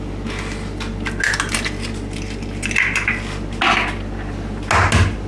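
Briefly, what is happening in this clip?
Eggs cracked against the rim of a ceramic bowl and emptied in one after another: a series of sharp taps and clicks of shell on the bowl.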